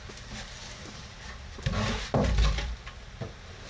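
Cardboard packaging and plastic-wrapped parts being handled while a model airplane kit box is unpacked, with a sharp dull thump a little over two seconds in, followed by brief rustling.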